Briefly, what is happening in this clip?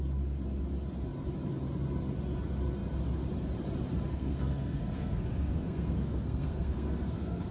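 Turboprop aircraft in flight, heard from inside the cabin: a steady deep rumble of engine and airflow with a thin, steady high whine over it.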